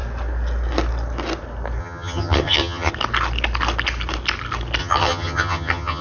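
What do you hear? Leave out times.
Close-miked chewing and mouth sounds of a person eating egg biryani, with many small wet clicks and crunches, and fingers working rice on a glass plate. A steady low hum runs underneath.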